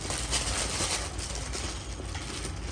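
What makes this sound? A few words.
plastic bag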